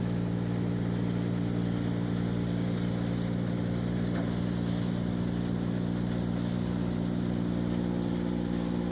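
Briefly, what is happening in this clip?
Three-wheeler-mounted crop thresher running steadily while threshing, a constant engine-and-drum hum with a rushing noise of the fan, chaff and grain over it.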